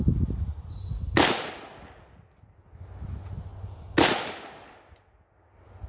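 Two single shots from a Polytech AK-47 rifle in 7.62x39, about three seconds apart, each a sharp crack with a fading echo. A low rumble comes before the first shot.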